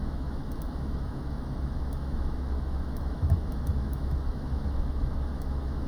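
A few faint, sharp computer mouse clicks over a low, steady room hum, with a small cluster of clicks near the middle.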